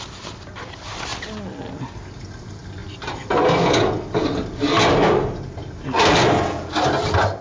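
Black plastic bag rustling and crinkling as it is handled, in three loud swells over the second half.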